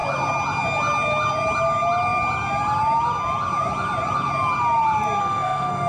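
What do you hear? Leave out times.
Several sirens wailing at once, their pitches rising and falling out of step with one another.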